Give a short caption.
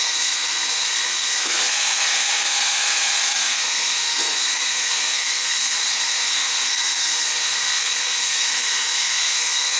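Small electric motors and gearing of a Lego Technic UNIC URW-094 mini spider crane model whining steadily as the boom swings round and telescopes out.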